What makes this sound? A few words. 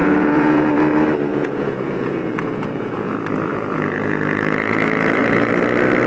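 motorcycle engine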